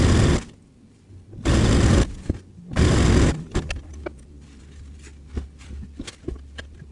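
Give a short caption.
Coat-making work sounds in a sewing studio, sped up about tenfold: a fast jumble of clicks, scrapes and short rustling bursts from handling and cutting fabric, with a low steady hum through the later part.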